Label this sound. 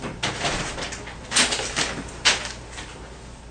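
paper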